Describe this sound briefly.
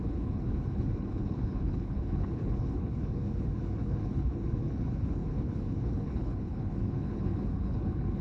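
Steady cabin noise inside a Boeing 737-800 on short final: its CFM56-7B turbofan engines and the airflow make an even, loud rumble, heard from a window seat beside the wing.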